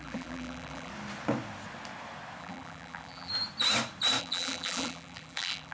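Cordless drill boring into a metal tube, its trigger pulsed in six short bursts of whining, with a light knock earlier on.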